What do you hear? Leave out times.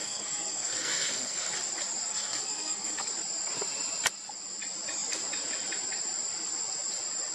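Insects shrilling steadily at a high pitch, two even tones without a break.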